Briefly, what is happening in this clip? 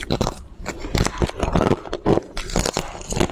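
Coloured ice blocks being bitten and chewed.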